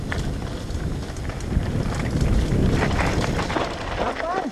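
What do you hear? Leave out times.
Downhill mountain bike descending a rough gravel trail: wind buffeting a helmet-mounted microphone over the rumble and rattle of tyres and suspension on loose dirt.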